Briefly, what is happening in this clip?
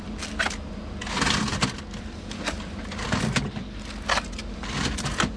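Iced-coffee bottles being stocked onto the shelves of a store drinks cooler: irregular knocks, clicks and scrapes as they are set down and slid into place, over a steady low hum.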